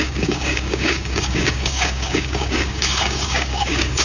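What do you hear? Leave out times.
Close-up crunching and crackling of freezer frost being bitten and chewed.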